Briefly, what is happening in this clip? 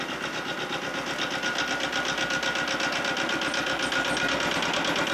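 Yanmar 155D tractor's small diesel engine running with an even rapid chug, growing steadily louder as the tractor is driven closer.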